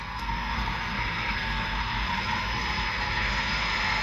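Twin jet engines of a distant Eurofighter Typhoon running as it taxis: a steady rushing noise with a thin high whine, slowly growing louder.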